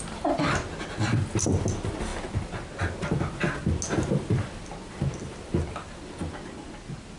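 Two puppies, one a labradoodle, play-fighting, with a run of brief puppy vocal sounds that come less often and fade away near the end.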